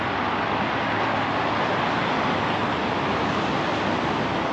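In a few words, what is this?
street ambience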